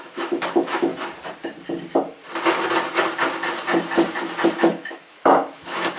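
Wooden rolling pin rolled back and forth over rusks wrapped in a cloth tea towel, the dry rusks crunching and crackling as they are crushed into breadcrumbs. A single louder thump comes about five and a half seconds in.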